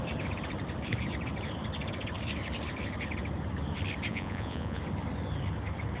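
Hummingbirds giving rapid high chittering calls in several short runs, over a steady low rumble.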